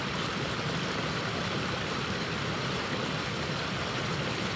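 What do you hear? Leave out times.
Steady rush of river water running over a riffle.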